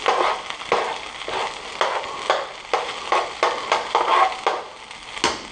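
Metal spoon scraping and knocking irregularly against a Teflon-coated frying pan as it pushes fried rice aside into a well, with the rice frying in the pan.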